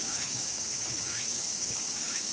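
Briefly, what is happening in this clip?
A steady, high-pitched insect chorus, with irregular footsteps and light rustles now and then.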